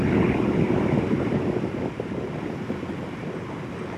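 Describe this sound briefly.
Honda CBF600's inline four-cylinder engine running at a steady cruising note under heavy wind rush while riding at speed.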